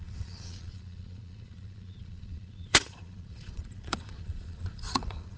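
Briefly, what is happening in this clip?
A fishing slingshot (tiksay) is shot.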